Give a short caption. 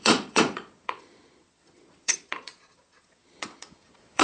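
Blacksmith's hand hammer striking a hot iron hinge strap on an anvil as the hinge eye is closed around its pin.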